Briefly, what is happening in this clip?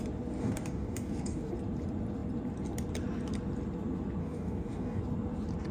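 Cat chewing and crunching small dry bits eaten from a person's hand: irregular, scattered crunching clicks over a steady low background hum.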